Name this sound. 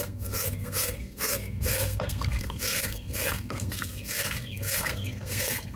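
scrubbing brush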